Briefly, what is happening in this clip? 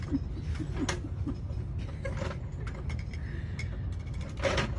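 Scattered light metal clicks of a ratchet wrench being worked under a truck.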